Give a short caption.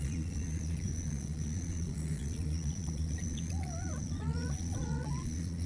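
Outdoor ambience: a steady low rumble under a high, pulsing insect buzz.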